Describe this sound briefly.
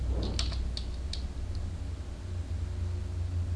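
Computer keyboard keystrokes, a few short clusters of clicks.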